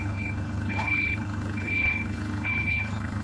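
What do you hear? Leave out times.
Dynapac tandem asphalt roller's diesel engine running steadily.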